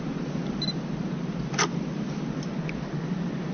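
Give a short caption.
A handheld camera's short high focus-confirmation beep.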